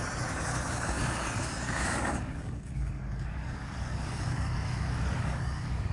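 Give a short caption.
Small hand-held smoke bomb going off.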